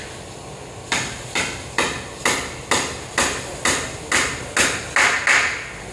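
A hammer striking repeatedly: about eleven sharp blows at a steady pace of roughly two a second, each with a short ring, starting about a second in, the last two loudest.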